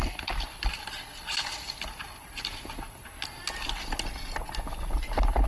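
Dek hockey play on a plastic sport-tile court: scattered sharp clacks of sticks and ball striking the tiles and each other, busiest about five seconds in. Low rumbling thumps of wind and body movement on a player-worn action camera run under them.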